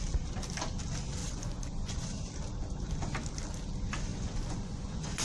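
Plastic wrapping crinkling and rustling in short, irregular crackles as hands handle a bag-wrapped fitting, with one louder, sharper crackle near the end.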